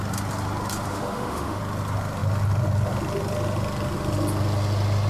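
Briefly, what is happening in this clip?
A faint, steady low hum.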